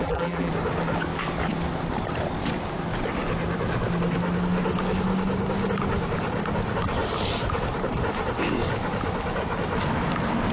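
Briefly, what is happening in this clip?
A dog panting close to the microphone.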